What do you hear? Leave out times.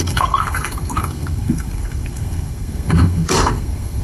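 A spoon mixing a rice bowl in a wooden bowl, with soft scraping and small clicks, and chewing close to the microphone.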